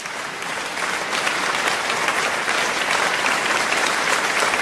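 Audience applauding, swelling over the first second and then steady.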